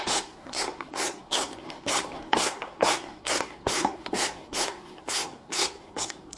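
Phillips screws being turned out of the car's interior trim panel with a hand screwdriver: a short rasping scrape with each twist, about two a second, growing fainter near the end.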